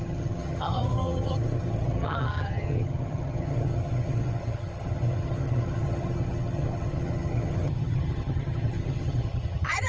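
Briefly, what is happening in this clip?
An off-road vehicle's engine running with a steady low rumble, cutting in just after a moment of silence, with people's voices calling out at times over it.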